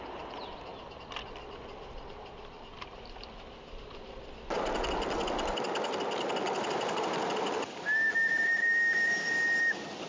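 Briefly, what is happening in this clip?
Small live-steam garden-railway locomotive running with its train, a steady rattle of wheels and running gear.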